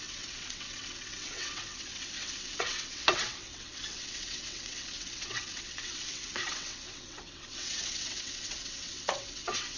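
Egg and bread sizzling softly in a nonstick frying pan, with a spatula scraping and clicking against the pan a few times; the sharpest click comes a little under three and a half seconds in.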